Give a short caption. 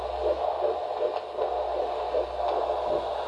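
A 13-week fetal heartbeat heard through a Doppler ultrasound: a fast, even, pulsing beat over hiss, with the mother's slower heartbeat underneath.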